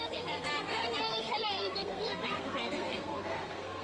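Crowd chatter: many voices talking over one another, with some high, quick calls rising above it.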